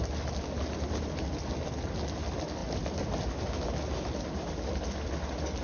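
Fishing boat's engine running with a steady low rumble under the rush of churning sea water, with scattered short knocks and clatter from the deck.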